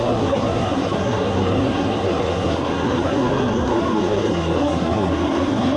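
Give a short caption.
Tractor engine and haybine mower-conditioner running steadily while cutting wheat, heard from inside the tractor cab.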